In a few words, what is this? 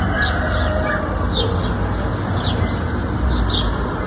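bird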